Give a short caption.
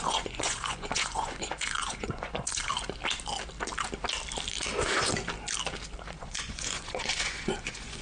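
Close-miked crunching and chewing of a fried-egg toast sandwich: crisp toast cracking between the teeth in repeated bites.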